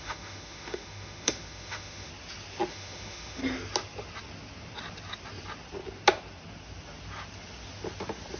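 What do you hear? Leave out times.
Hands handling a blender and its packaging: scattered sharp clicks and light knocks, five of them clearer than the rest, among faint scrapes, over a low steady hum.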